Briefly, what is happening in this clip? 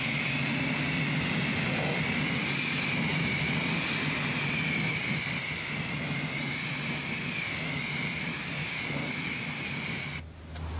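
High-pressure spray hissing onto a foamed car wheel over the hum of a pressure washer.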